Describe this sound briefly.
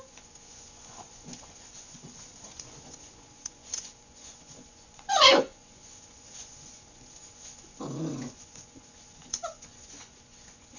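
Five-week-old puppies play-fighting: a few short, high yelps and yips.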